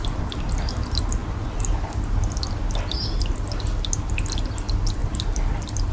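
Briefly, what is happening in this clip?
Aquarium water trickling and dripping from the filter's glass lily-pipe outflow, a continuous scatter of small drips and bubbles, with a faint steady hum underneath.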